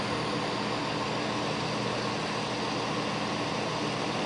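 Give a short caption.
Diesel multiple unit's underfloor engines running with a steady hum.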